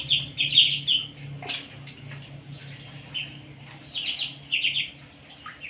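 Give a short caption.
Ducklings peeping, in repeated runs of short high calls.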